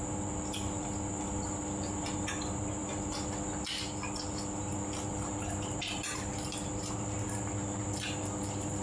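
Close-up eating sounds: wet chewing and mouth smacks, with a few sharp clicks of a metal spoon against a steel rice bowl, over a faint steady hum.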